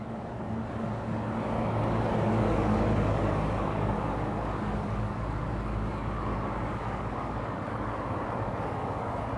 博愛里, Chenggong Township - the bus stop
The weather is very hot, Next to the bus stop, Traffic Sound, Small village
Zoom H2n MS +XY